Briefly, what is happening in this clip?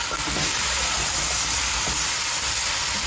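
Potatoes, carrots and okra sizzling as they fry in oil in a nonstick pot, stirred with a spatula that scrapes and knocks against the pot now and then.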